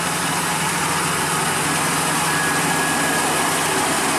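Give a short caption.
Crown Sumo rice combine harvester running as it harvests: a steady engine drone with a hiss above it, growing steadily louder as the machine comes closer.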